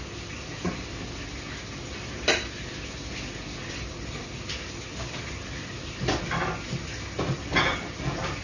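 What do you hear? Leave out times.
Cooking oil heating in a pot over a gas burner, with a steady faint hiss. Over it come scattered crackles and pops.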